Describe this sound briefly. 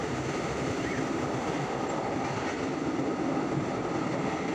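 Steady, loud running noise of a moving passenger train heard from inside the carriage: wheels rumbling and rattling along the rails.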